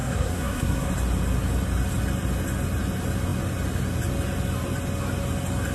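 Steady low hum and hiss of background machine noise, with a faint steady tone running through it.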